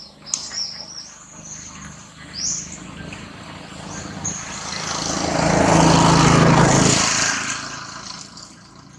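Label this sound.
bird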